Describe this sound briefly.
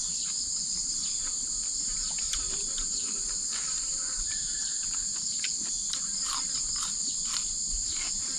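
Steady, high-pitched chorus of insects that never lets up.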